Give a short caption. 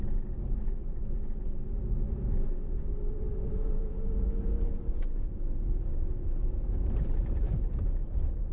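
Power Wagon pickup's Hemi V8 and tyres heard from inside the cab while climbing a rutted dirt road.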